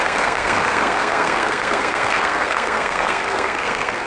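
An audience applauding, a dense steady clapping that starts to die down near the end.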